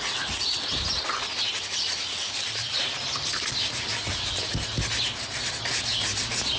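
A brush scrubbing upholstery shampoo foam into the pleated upholstery of a Mercedes W124 seat: continuous rapid scratchy rubbing, with two short knocks about four and a half seconds in.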